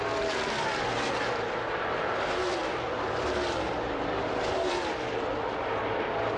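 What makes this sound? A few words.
race car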